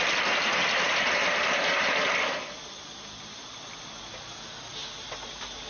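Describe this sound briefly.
A 5-inch gauge live-steam BR Standard Class 4 tank locomotive running on a rolling road: a fast, steady mechanical clatter of wheels and motion with steam hiss, its axle pump feeding the boiler.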